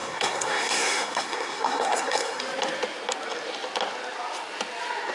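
Screwdriver and fingers working the plastic clips and fasteners of a car heater housing: scattered small clicks and scrapes of metal on hard plastic, about eight sharp clicks spread irregularly.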